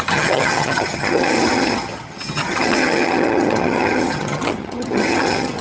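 Typing on a full-size plastic computer keyboard: rapid clattering keystrokes in bursts, with brief pauses between runs.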